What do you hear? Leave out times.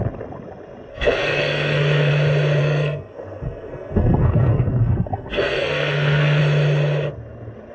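Scuba diver breathing through a regulator.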